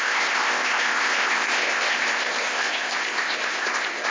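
Audience applauding, a dense mass of clapping that slowly begins to die down near the end.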